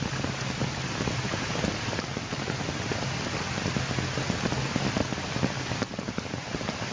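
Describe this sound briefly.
Steady rain falling on wet ground, stones and puddles, with a low steady hum underneath.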